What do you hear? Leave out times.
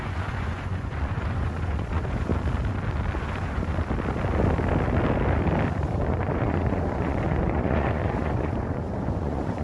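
Wind buffeting the microphone on a moving boat, over the boat's steady running noise and rushing water.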